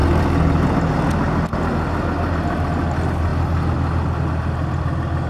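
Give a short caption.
Diesel engine of a pneumatic-tyred road roller running steadily as it rolls over fresh asphalt.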